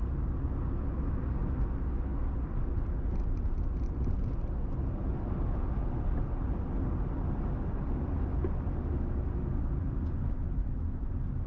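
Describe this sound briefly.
Steady low rumble of a car's engine and tyres heard from inside the cabin while driving.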